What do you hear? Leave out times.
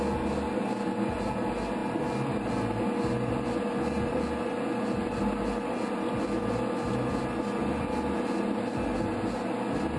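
24-inch metal shaper running with a steady mechanical drone and hum, its ram stroking to cut a keyway in a pulley's steel bore sleeve.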